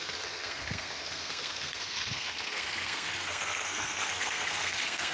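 Steady rushing of water from a small waterfall spilling into a creek pool, growing a little louder in the second half, with a few soft footsteps.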